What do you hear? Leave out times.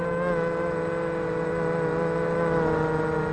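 Racing quadcopter's four EMAX 2204 2300KV brushless motors and propellers whining close to the onboard camera.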